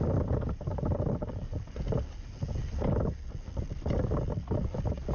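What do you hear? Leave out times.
Wind buffeting the microphone of a camera on a Yeti SB150 mountain bike descending dirt singletrack, over a rumble of tyres on dirt and a run of rattling clicks and knocks from the bike over bumps.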